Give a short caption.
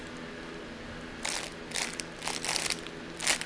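Clear plastic bag of packaged diamond-painting drills crinkling as it is handled and shifted, in scattered short rustles and crackles.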